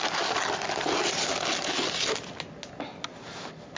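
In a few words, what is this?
packaging paper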